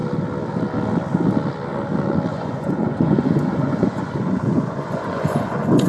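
Blimp's propeller engines droning steadily as it makes a low pass, with wind buffeting the microphone.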